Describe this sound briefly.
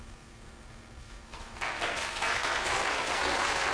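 Audience in a lecture hall applauding.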